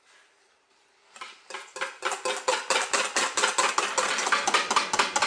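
Wire balloon whisk beating egg whites and sugar by hand in a stainless steel bowl: rapid, even strokes of wire scraping and tapping the metal, about five a second, starting about a second in. The whites are being whipped into meringue.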